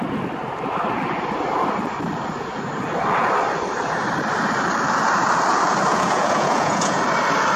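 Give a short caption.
Bell Boeing V-22 Osprey tiltrotor running loud and steady with its two turboshaft engines and rotors.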